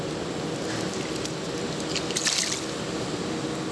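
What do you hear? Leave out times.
A motor running steadily with a constant low hum.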